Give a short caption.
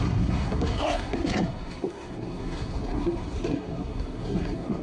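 Splashing and a few knocks on the skiff's fiberglass deck as a small snook is let go over the side.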